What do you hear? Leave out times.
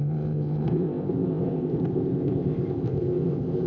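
An electric bike with a TOSEVEN DM01 mid-drive motor riding on a paved path.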